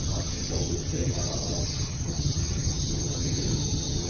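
Insects droning steadily in a high, even pitch, over a low murmur of people talking in the background.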